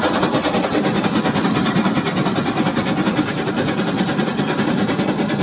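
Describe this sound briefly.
Battery-powered toy train running along its plastic track, with a steady motor noise and wheel rattle.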